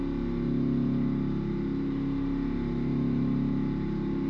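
3/4-inch Kennametal HARVI III end mill on a Makino CNC machining center roughing a pocket in 6Al-4V titanium under flood coolant: a steady, even cutting hum made of several low held tones over a hiss.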